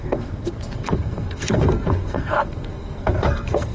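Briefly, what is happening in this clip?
Irregular knocks and clicks of a 1990 Jeep Cherokee XJ's plastic instrument cluster being handled and turned over on a wooden table.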